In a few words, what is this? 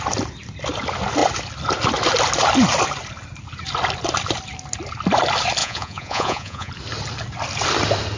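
mud splashing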